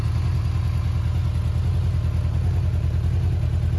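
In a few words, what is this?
motorcycle engine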